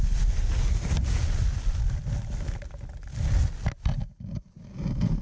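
Camera microphone rubbed and jostled against nylon sleeping bags and gear, a loud, irregular rustling with a deep rumble that eases for a moment about four seconds in.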